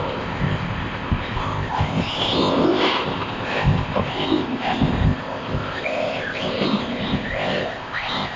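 Corally Asuga 6S RC buggy's brushless electric motor whining, revving up and down repeatedly as it drives on Pro-Line Dumont paddle tyres, with wind rumbling on the microphone. There is a single sharp knock about halfway through.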